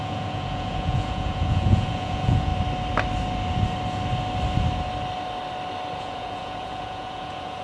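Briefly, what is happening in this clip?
Fire engine running its pump: a steady mechanical drone with a constant high whine.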